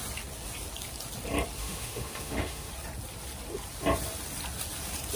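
Berkshire piglets giving three short grunts spread over a few seconds, over a low steady background.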